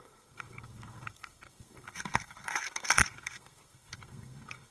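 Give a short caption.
Muffled underwater sound heard through a GoPro's waterproof housing.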